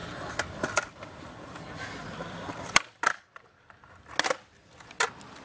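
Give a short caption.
BMX tyres rolling over a concrete skatepark bowl with a few light knocks.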